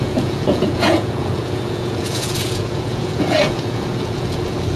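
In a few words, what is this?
grill tongs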